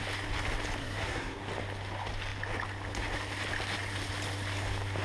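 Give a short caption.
Footsteps and rustling through dry leaf litter on a slope, with scattered twig-like clicks, over a steady low hum.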